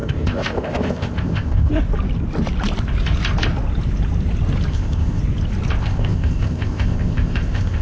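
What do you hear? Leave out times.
Steady low rumble of wind and water on a boat at sea, with repeated bursts of rapid clicking and rattling.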